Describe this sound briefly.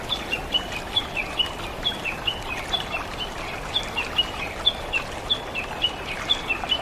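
Many songbirds chirping without a break, dense short chirps throughout.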